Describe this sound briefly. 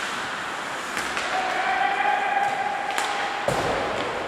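Ice hockey game sound in a rink: skate blades scraping the ice.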